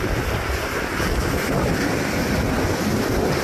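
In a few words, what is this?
ocean waves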